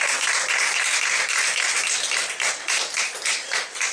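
Applause from a small group of people: many overlapping hand claps, thinning out and fading near the end.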